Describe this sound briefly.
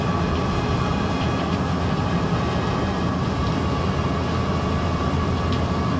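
Sand-processing plant machinery running steadily: an unbroken mechanical din with a low hum and a constant high-pitched whine.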